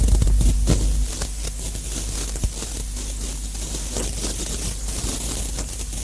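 Harsh experimental noise recording: a dense mass of crackling, scraping, static-like noise studded with small clicks. A loud low hum under it drops away about a second in, leaving quieter scraping and crackle.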